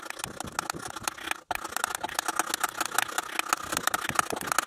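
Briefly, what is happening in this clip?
Small hammer tapping a metal pin set in a wooden block, many quick strikes in a row. The tapping comes in several runs broken by short pauses.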